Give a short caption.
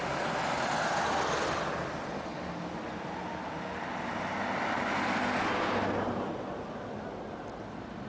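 Road traffic passing close by.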